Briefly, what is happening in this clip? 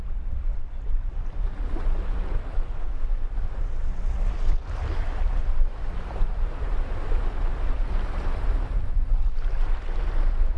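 Shallow surf washing up a sandy beach.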